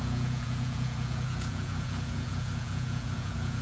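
1987 Buick Grand National's turbocharged 3.8-litre V6 idling steadily through its new 3-inch Pypes exhaust with Dynomax Super Turbo mufflers.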